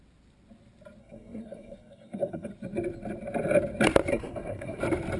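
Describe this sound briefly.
Handling noise from the camera being moved.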